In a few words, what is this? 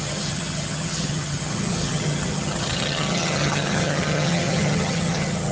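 motor vehicle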